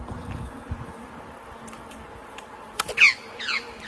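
Australian magpie swooping a cyclist: wind rumble on the microphone, then about three seconds in a sharp knock, which the rider takes for the magpie hitting his helmet, followed at once by a rapid run of harsh falling calls, about four a second.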